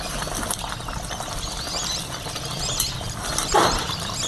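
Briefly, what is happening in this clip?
Moong dal with fish heads simmering in a metal pan, while a steel ladle stirs it, clinking and scraping against the pan.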